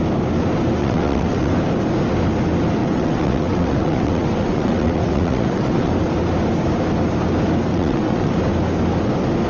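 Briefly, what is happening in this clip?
The 1932 Burmeister & Wain double-acting two-stroke marine diesel engine running steadily: a loud, even mechanical clatter over a low, fast-pulsing drone.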